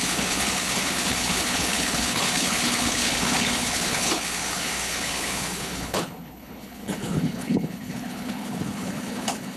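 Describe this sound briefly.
Dodge A-100 van's engine idling steadily, heard up close at the open engine bay.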